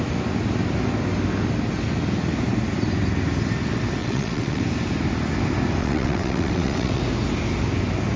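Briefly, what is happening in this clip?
Steady low engine drone.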